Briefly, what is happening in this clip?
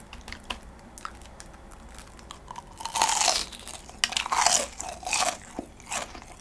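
Crisp panko-breaded fried jumbo shrimp being bitten and chewed close to the microphone: a steady run of crackling crunches from the fried crumb coating.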